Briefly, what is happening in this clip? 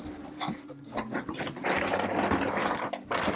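Cardboard packaging being handled: flaps and an inner cardboard tray scraping and rustling against the box, with irregular knocks and crinkles.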